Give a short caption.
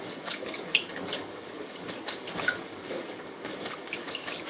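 A kakariki bathing in shallow water in a stainless steel sink, flapping and fluttering its wings. It makes flurries of splashing with droplets spattering against the metal, with short lulls between the flurries.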